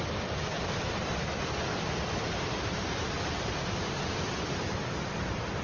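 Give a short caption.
Steady rushing roar of a fast river's whitewater rapids.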